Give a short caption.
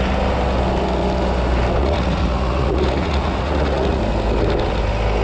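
Off-road vehicle engine running steadily while driving over a dirt and sand track.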